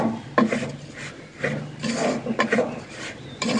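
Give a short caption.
Wooden spatula scraping and stirring against the inside of an aluminium pot as flour is stirred in it, a series of irregular rasping strokes.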